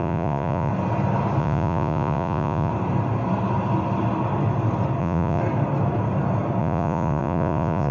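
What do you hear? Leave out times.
Steady rumble of motorcade vehicles and outdoor ambience, played through a television speaker.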